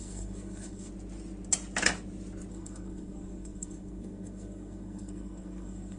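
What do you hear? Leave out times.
A steady low electrical hum, with light clicks and rustles of hands handling a crusty baked stuffed bread roll.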